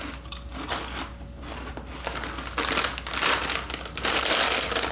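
Crunching on rice crisps, then a plastic snack bag of Quaker Rice Crisps crinkling as a hand rummages inside it. The crinkling is louder and busier in the second half.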